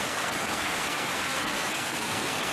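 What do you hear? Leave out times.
A flood-swollen river rushing fast over its bed, with a small waterfall just upstream: a steady, loud, even rush of water with no breaks.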